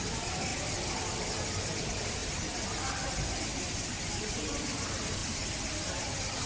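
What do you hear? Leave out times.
Steady background hiss with faint, indistinct voices mixed in, as of distant talk.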